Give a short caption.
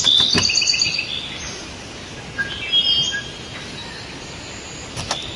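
Small birds chirping in short bursts, over a string of sharp clicks and scrapes from a knife working along a whole sturgeon on a wooden table.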